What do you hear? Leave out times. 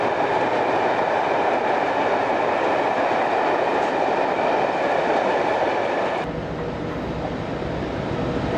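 A train passing close by on the line, a loud, steady rolling rumble of wheels on rails.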